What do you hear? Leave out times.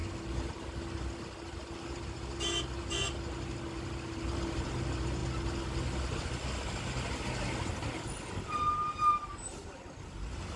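Bus engine running steadily on a hill road, with its low rumble heard from inside the bus through an open window.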